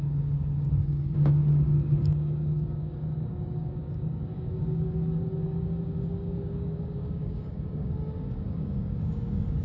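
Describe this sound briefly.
Jet airliner heard from inside the cabin on the runway: a loud, steady low rumble.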